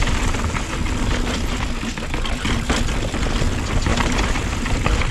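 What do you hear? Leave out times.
Wind buffeting a chin-mounted action camera's microphone as a full-suspension mountain bike rattles fast down a rocky downhill trail, with constant clicks and knocks of tyres and bike over the rocks.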